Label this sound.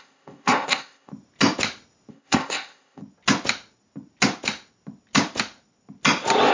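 pin nailer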